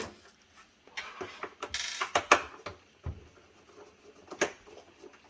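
Screwdriver working Torx screws out of a Philips espresso machine's plastic housing: scattered clicks and knocks of the bit and plastic, with a longer scraping stretch about two seconds in.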